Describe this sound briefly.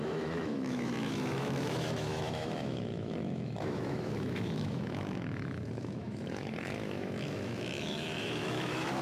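Several small dirt-bike engines revving and accelerating, their pitch climbing and dropping again and again as the bikes race. Voices are mixed in.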